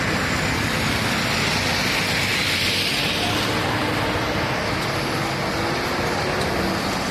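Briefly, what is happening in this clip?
Road traffic: a continuous rumble of engines and tyres.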